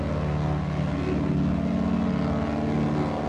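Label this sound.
ship horn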